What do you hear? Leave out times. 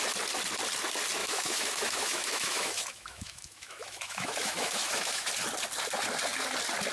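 A puppy splashing hard in a plastic storage tote full of water, with water sloshing and spraying in a rapid run of splashes.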